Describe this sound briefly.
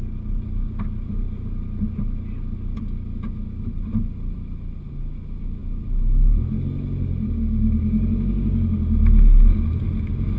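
A few scattered knocks and one sharp thump.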